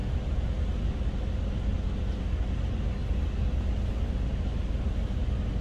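A boat's engine running steadily: an even low rumble with a faint steady hum above it.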